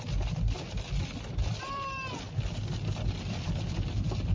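Heavy rain drumming on a car's body and windows, a dense patter over the low rumble of the car's engine. About two seconds in, a brief high-pitched call rises and falls over it.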